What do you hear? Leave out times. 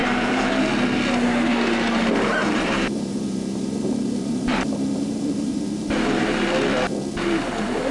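Sportbike engines on a race circuit, heard from trackside.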